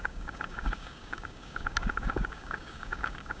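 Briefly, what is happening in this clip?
Fast, uneven ticking and rustling with a few louder knocks, from movement along a forest trail deep in dry fallen leaves.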